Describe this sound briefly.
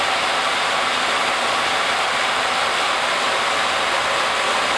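Salvaged treadmill DC motor with a flywheel, driven by an MC60 controller, running steadily at high speed: a loud, even whir with a faint steady tone.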